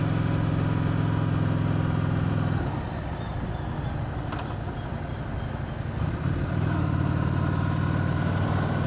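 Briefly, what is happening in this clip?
Honda Shadow 750's V-twin engine running as the motorcycle rides along, with wind and road noise. The engine note shifts several times.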